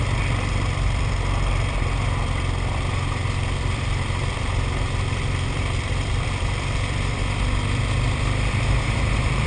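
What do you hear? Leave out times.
A four-wheeler (ATV) rolling along a dirt road behind a dog team: a steady low engine hum with tyre rumble, unchanging throughout.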